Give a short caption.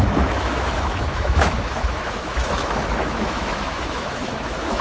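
Water rushing along the hulls of a Libertist 703 trimaran sailing in light wind, with wind buffeting the microphone. A few short knocks come through on top.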